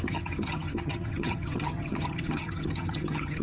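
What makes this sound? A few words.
dog panting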